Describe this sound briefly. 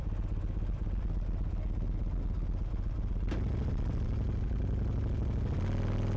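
Motorcycle engine running close to the microphone, low and steady.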